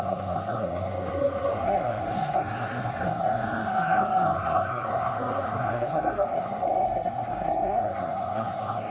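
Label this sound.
siren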